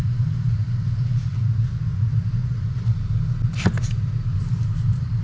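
A steady low hum runs throughout. About three and a half seconds in comes a short click as a hand takes hold of a Weber garlic parmesan seasoning jar on the counter.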